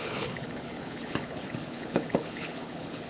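Plastic bowl scraper scraping a stiff bread dough out of a glass mixing bowl, faint, with a few small clicks and taps in the middle.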